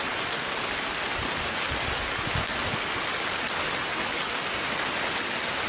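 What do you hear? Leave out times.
Steady rain falling: an even hiss of rain with scattered drop ticks.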